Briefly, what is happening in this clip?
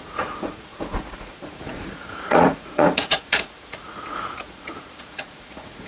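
Metal parts, screws and tools of an aluminium laser-engraver frame being handled on a wooden table during assembly.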